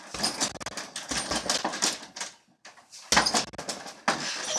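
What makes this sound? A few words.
punching bag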